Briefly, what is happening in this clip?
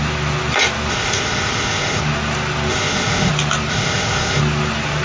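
Small hard parts handled on an opened laptop.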